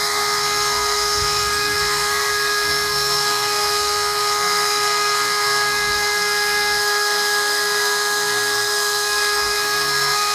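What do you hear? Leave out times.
DeWalt compact router spinning at a steady high whine on a chain-driven vertical CNC sled, carving into plywood.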